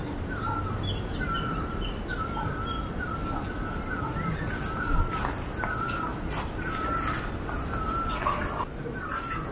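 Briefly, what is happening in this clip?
Insects trilling steadily in a high, rapidly pulsing drone.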